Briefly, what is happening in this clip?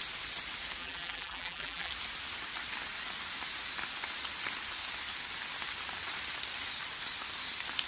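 Steady rain falling in woodland.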